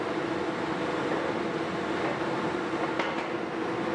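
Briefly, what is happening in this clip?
Leblond 3220 heavy-duty engine lathe running under power with the spindle turning at 740 RPM: a steady hum and whine from the geared headstock and its 30 HP main drive motor.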